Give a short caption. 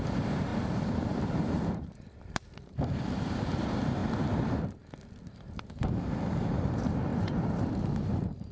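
Breath blown through a metal fire-blowing pipe into the embers of a kindling fire.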